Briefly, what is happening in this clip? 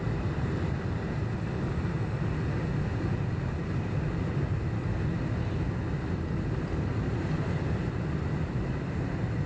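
Steady cabin noise inside a twin-engine Boeing 777-200 airliner descending on approach: a low, even rumble of engines and airflow.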